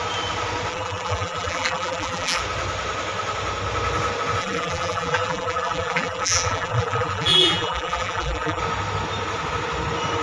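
Steady hum of a running electric machine, with a few sharp metallic clicks, the clearest about 2 and 6 seconds in, as a T-handle Allen key is worked on the blanket clamp nuts of an offset printing press.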